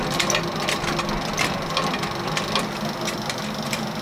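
A small motor-driven machine running steadily with a hum, with irregular clicks and rattles over it.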